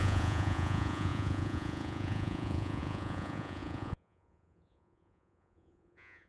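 A small engine running steadily, slowly fading, then cut off abruptly about four seconds in; after that it is nearly quiet except for one short high chirp near the end.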